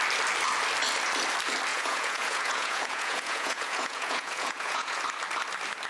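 An audience applauding, breaking out all at once and holding steady, easing off slightly near the end.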